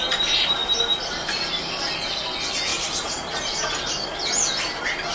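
Tame thrushes chirping: many short, thin, high calls scattered through.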